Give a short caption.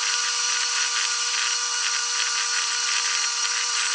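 Typing on a laptop keyboard: a soft, uneven run of key clicks over a steady high electrical whine.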